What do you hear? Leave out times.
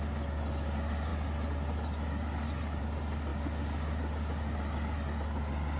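Heavy diesel engine of earthmoving equipment running hard, a loud deep drone.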